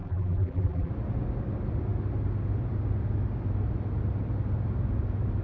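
Steady deep hum of a hydroelectric powerhouse's running generators, with a constant rush of machinery noise over it.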